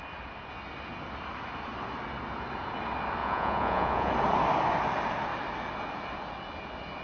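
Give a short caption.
Antonov An-124's four D-18T turbofan engines running at taxi power: a steady jet rush with a thin high whine on top.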